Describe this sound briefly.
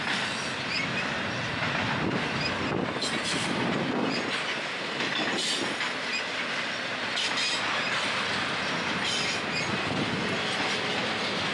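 Double-stack intermodal freight train's container cars rolling past, steel wheels clacking and rumbling over the rail with a steady din.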